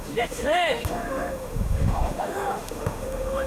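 Players' voices calling out during a sand volleyball rally, with sharp smacks of hands hitting the volleyball about half a second in and again about two and a half seconds in.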